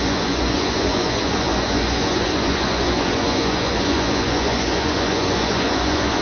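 Steady machine-like drone with a low hum and an even hiss, unchanging throughout.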